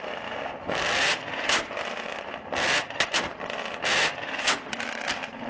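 Ford Mustang 5.0 V8 with Borla exhaust held at high revs, with repeated sharp pops and bangs out of the tailpipe. Near the end the exhaust blasts apart a pumpkin set against the tip.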